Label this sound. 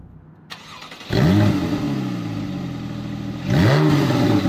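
car engine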